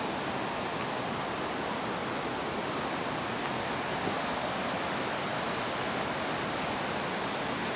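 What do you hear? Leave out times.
Steady rushing of fast-flowing water, like a mountain stream or cascade, an even noise that holds without change.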